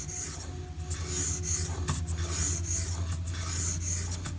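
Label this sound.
knife sharpening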